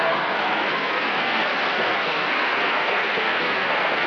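Live studio audience applauding steadily in reaction to a punchline.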